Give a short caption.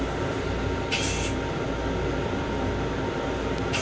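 Steady rumble of a Long Island Rail Road M7 electric railcar, heard from inside its restroom, with a strong low hum.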